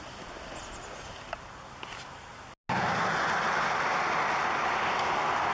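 Wheels of a rollator walker rolling on an asphalt path: a steady rolling rumble that cuts in abruptly about two and a half seconds in, after a brief dropout. Before it there is only a faint hiss with a single click.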